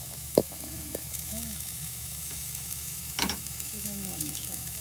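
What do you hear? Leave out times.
Chopped garlic and ginger sizzling in hot oil in a pot, a steady hiss, with four sharp knocks.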